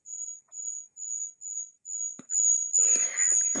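A high-pitched insect chirp repeats about three times a second and turns into a steady trill about two and a half seconds in. A voice starts near the end.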